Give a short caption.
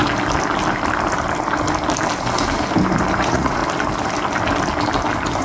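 Tomato broth bubbling steadily in a wide stainless steel pan around meat-filled dough dumplings as they cook.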